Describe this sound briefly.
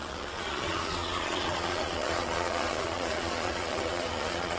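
A 300L stainless steel vacuum mixing tank running, its motor humming steadily while the stirrer churns liquid in the pot.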